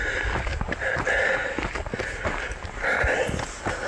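Footsteps on a dry, gravelly dirt track and a man's heavy breathing as he walks up a steep hill, out of breath from the climb. Two louder breaths stand out, one about a second in and another about three seconds in.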